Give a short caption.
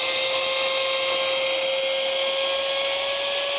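Compact trim router running as it routes a chamfer along the edge of a wooden rafter board, a high motor whine.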